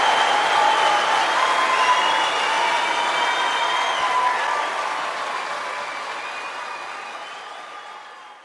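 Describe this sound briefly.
Audience applauding after a performance, with a few voices calling out in the crowd.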